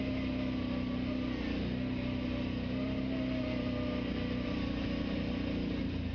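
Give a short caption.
ATV engine running steadily while riding.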